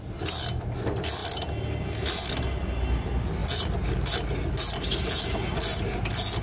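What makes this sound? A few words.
ratchet wrench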